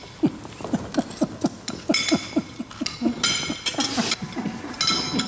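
Knives and forks clinking and scraping on porcelain plates, with a few sharp, ringing clinks, over a fast, even run of soft chewing sounds, about five a second, in the first half.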